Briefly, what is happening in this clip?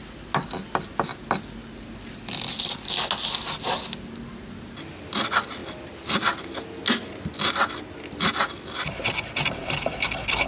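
Cleaver chopping spring onions on a wooden cutting board. Scattered knocks of the blade on the board and rustling of the stalks come first.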